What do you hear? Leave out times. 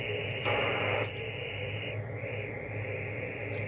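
Yaesu FT-901DM receiver hiss on the 10-metre sideband band, with a weak station barely audible in the noise.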